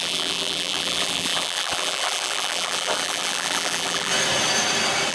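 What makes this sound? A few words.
steam locomotive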